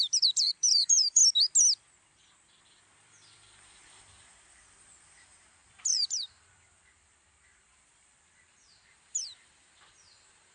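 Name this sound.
white-eye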